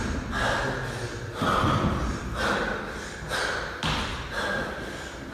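A man breathing hard in short gasps about once a second while doing a burpee, with a sharp thud about four seconds in as his body meets the floor.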